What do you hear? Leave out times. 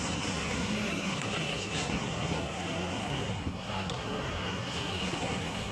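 Wind buffeting the microphone on the open deck of a ship, over a steady low hum.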